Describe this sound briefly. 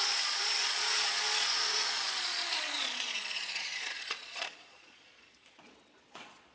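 Electric angle grinder with a hoof-trimming disc running with a steady whine while trimming a cow's claw.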